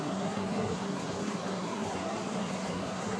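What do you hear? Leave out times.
Heavy 700 hp diesel engine of an Oshkosh airport snowblower running steadily under load, heard from inside the cab, with the rushing noise of snow being chewed out of a windrow and blown clear.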